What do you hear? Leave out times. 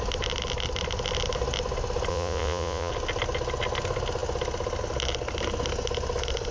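Honda 90 step-through's small single-cylinder four-stroke engine running at a steady pitch while riding, heard from on board with a low rumble.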